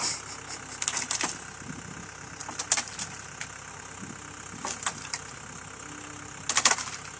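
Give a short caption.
Cat 246B skid steer loader's diesel engine running steadily at idle. A handful of sharp knocks and clatters break through it.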